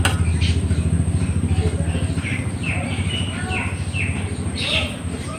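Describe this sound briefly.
Small birds chirping.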